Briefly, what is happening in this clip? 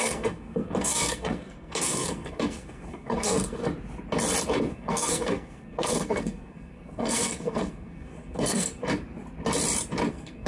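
Ratchet wrench clicking as it is swung back and forth, turning the fastener at the centre of a top-load washer's wash basket.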